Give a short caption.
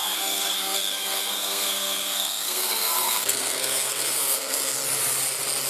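Angle grinder with an abrasive disc grinding the steel plate of a welding table top down to bare metal.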